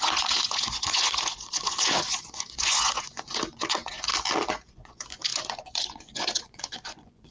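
A Panini football card pack's wrapper being torn open and crinkled by hand: dense, irregular crackling for about five seconds, then sparser crackles and ticks.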